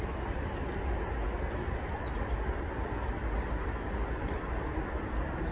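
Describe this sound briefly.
Steady outdoor background rumble, heaviest in the low end, with a few faint short bird chirps now and then.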